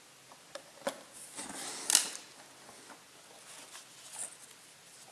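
Paper and packing being handled in an open cardboard box: light crinkling and small ticks, with a louder rustle about two seconds in. A single sharp click at the very start.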